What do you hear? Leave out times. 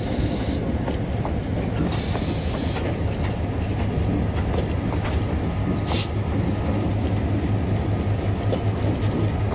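EMD GP9 locomotive's two-stroke diesel engine running as the train rolls slowly past, with wheels clicking over the rail joints.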